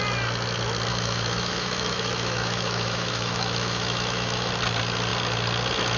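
Allis-Chalmers C tractor's four-cylinder engine running steadily under load as it drags a weight-transfer sled.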